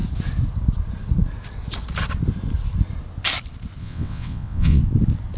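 Digging and scraping in dry, grassy soil with a plastic hand digger while searching for a coin in the hole: scuffing with a few sharp clicks, the loudest about two-thirds of the way in, over a low rumble.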